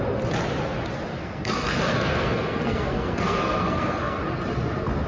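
Badminton racket strikes on a shuttlecock during a rally: several sharp hits a second or two apart, over the steady background noise of a sports hall.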